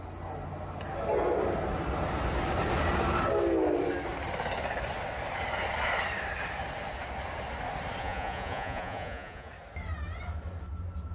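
Amtrak passenger train sounding its horn, loudest about three and a half seconds in, then passing at speed with steady rushing wheel noise and rail clatter. Near the end the sound cuts to something different.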